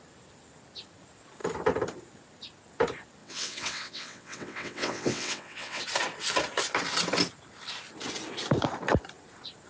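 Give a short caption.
Things being handled and set down on a wooden desk: paper and sleeves rustling, with light knocks and clicks.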